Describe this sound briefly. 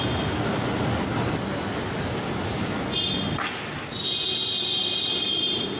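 Busy street traffic heard from above.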